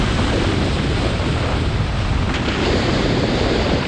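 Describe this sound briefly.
Wind rushing over a GoPro Hero 7 Black's microphone while riding a snowboard at speed, a steady low rumble, with the hiss of the board sliding and scraping over snow swelling up several times.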